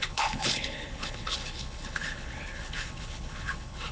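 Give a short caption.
Scattered light clicks, taps and scrapes of a Winchester Wildcat .22 LR semi-automatic rifle being handled as its trigger group and lower receiver are worked out during field stripping.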